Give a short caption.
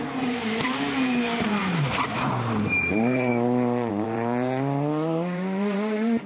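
Peugeot 208 rally car engine revving hard, its pitch climbing through the gears with brief breaks at the upshifts.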